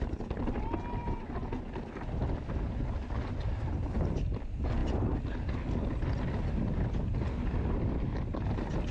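Downhill mountain biking heard from a bike-mounted action camera: wind buffeting the microphone, tyres on rock and dirt, and the bike rattling over bumps with many short knocks. A brief high-pitched sound rises and falls about half a second in.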